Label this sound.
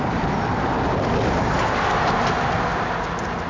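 crossing bell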